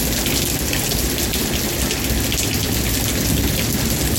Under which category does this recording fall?
Soundscapes > Nature